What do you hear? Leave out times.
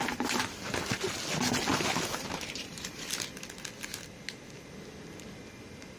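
Paper and plastic packaging rustling and crinkling as items are handled in a cardboard box, with scattered light clicks.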